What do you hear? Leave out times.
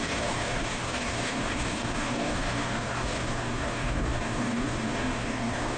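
Soft rustling and a few faint clicks from a paper napkin wiping up spilled milk, over a steady faint hum in a small room.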